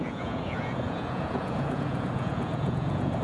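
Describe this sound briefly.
Ram 2500 heavy-duty pickup truck driving on city streets: a steady low engine hum with tyre and road noise.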